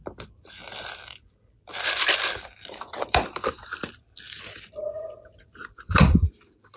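A hard plastic cake-shaped slime container being worked open by hand: scraping and rustling of plastic, then sharp plastic clicks and snaps, one about three seconds in and three more near the end.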